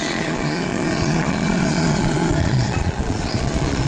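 Motorcycle engine approaching, a low steady drone that grows louder through the second half, over the general noise of riding along a street.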